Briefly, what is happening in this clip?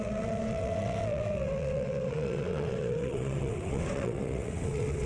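Multirotor's Emax brushless motors and propellers whining steadily.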